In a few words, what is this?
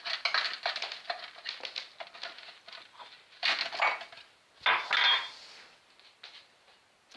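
dishes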